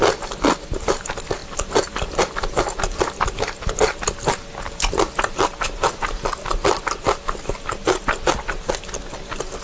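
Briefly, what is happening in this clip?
Close-up chewing and biting of cheese-filled dumpling balls: rapid, irregular wet mouth clicks and smacks with some crunch, under a faint steady hum.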